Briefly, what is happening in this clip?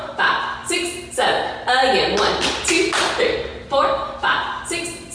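Hand jive done fast.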